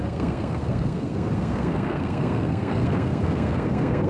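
Fishing boat's engine running under a noisy rush of wind and sea, slowly getting louder.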